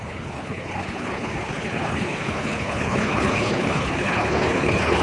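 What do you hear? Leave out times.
Motorbike ride in city traffic: the bike's engine and the surrounding traffic running steadily.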